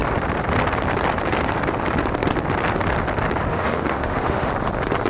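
A fireworks barrage: many aerial shell bursts and crackles in quick succession, merging into a continuous rumble.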